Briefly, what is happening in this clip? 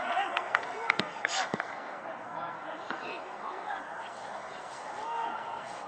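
A football being kicked and bouncing on an artificial-turf pitch.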